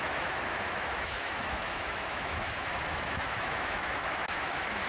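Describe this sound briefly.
Heavy rain pelting a corrugated iron roof.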